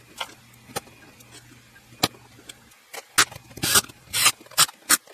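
Irregular small clicks and taps of hand tools and screws against a plastic 18650 cell spacer: a few faint ticks, one sharper click about one and a half seconds in, then a quick run of clicks and knocks in the last two seconds as a cordless drill is set onto the screws.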